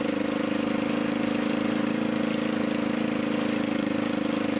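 1992 Honda CBR600 inline-four motorcycle engine idling steadily through motorcycle mufflers, with a fast even pulse. It is loud because an exhaust leak at the header pipe, where a nut is missing, lets it blow past the mufflers.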